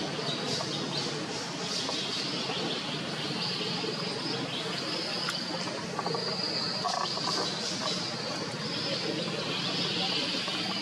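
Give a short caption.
Outdoor ambience of insects buzzing steadily in a high band, over a low background rumble.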